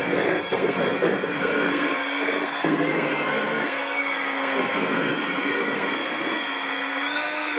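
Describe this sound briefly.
Maspion electric hand mixer running steadily, its beaters churning a thick batter of margarine, sugar, egg white and flour in a stainless steel bowl.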